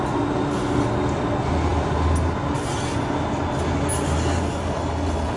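A Saarbahn tram-train, a Bombardier Flexity Link, running past along street track. It makes a steady rolling noise, with a low hum that comes in about one and a half seconds in and eases off near the end.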